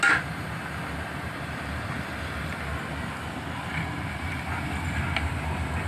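Two sharp knocks in quick succession at the start, a knife striking a wooden board while cutting rolled dough, followed by a steady low rumble.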